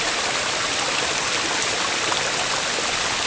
Aniseed Valley Road, Aniseed Valley, New Zealand - Waterfall
Water gently making its way down the rock-face to a small pool. Australian sheep dog in the background